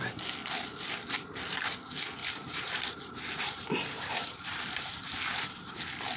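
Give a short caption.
Hands kneading raw minced beef mixed with rice and chopped herbs.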